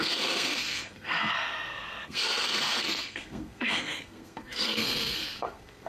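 A woman sniffing hard through her nose four times, drawing up a dose of decongestant nasal spray into a blocked nose.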